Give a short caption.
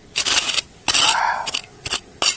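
A hand tool scraping and knocking against stones and gravel.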